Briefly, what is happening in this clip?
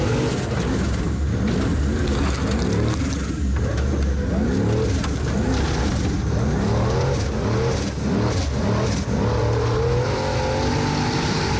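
Formula Offroad racing buggy's engine at full race pace, heard from a camera inside the open cockpit: loud, its pitch rising and falling over and over as the throttle is worked.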